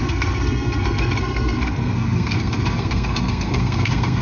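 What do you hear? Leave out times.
Combine harvester running steadily while cutting wheat, its engine and machinery giving a continuous low drone.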